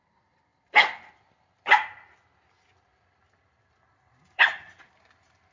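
Scottish terrier barking three times: two sharp barks about a second apart, then a third a couple of seconds later.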